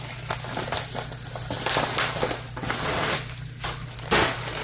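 Plastic packaging crinkling and rustling as a parcel is handled and opened, with one sharp tap about four seconds in.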